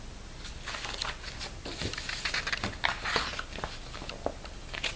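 Paper and cover of a picture book handled as it is closed and turned over: a quiet run of short crinkles and taps.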